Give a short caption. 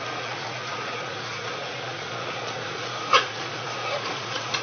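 Hurom slow juicer running with a steady low hum, its screw auger turning as apple pieces are pushed into the feed chute.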